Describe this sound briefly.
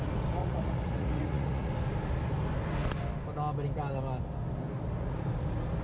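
Steady, loud rush of air in a glider cockpit in flight, heaviest in the low end.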